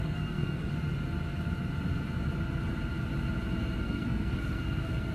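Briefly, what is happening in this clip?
Boeing 737-700's CFM56-7B engines and wheels heard from inside the cabin during landing rollout: a loud, steady rumble.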